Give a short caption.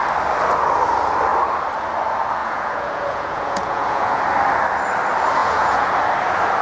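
Twin-engine jet airliner's turbofan engines running at high power as it begins its takeoff roll, a steady rushing noise that swells and eases slowly.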